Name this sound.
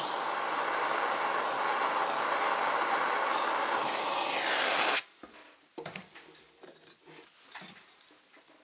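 gas torch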